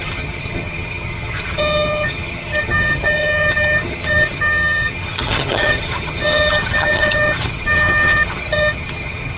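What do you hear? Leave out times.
Metal detector beeping in short, repeated tones in patches as it is swept over the ground, the signal of a buried metal target. Under it runs a steady low hum and hiss.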